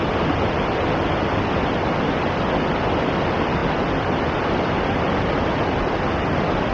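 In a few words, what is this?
waterfall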